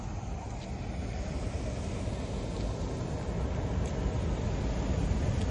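Steady low roar of heavy ocean surf, with wind rumbling on the microphone, growing slowly louder.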